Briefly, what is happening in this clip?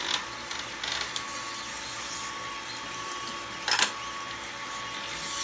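Motors of small desktop robot arms (PLTW Flowarms) whirring as the jointed arms swing and position a pencil, over a steady high-pitched whine.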